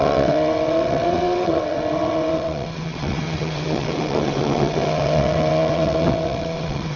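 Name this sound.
motorcycle engine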